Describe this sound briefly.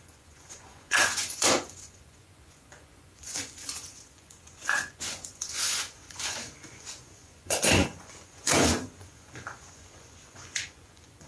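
Footsteps crunching on a brick floor covered in rubble and dust: scattered steps.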